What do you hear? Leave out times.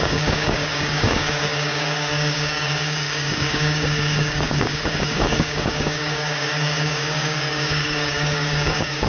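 Multirotor drone's electric motors and propellers running steadily in flight, a constant hum with a thin high whine, heard from a camera mounted on the drone's frame.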